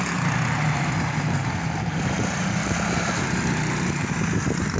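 Small youth quad bike's engine running steadily with an even low hum.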